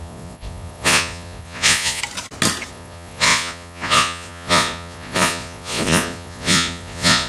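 Hand-forged leaf-spring steel cleaver chopping wood: about ten sharp strikes, spaced roughly two-thirds of a second apart, cutting off suddenly near the end.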